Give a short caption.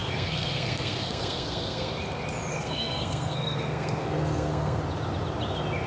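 Dawn birdsong in the woods.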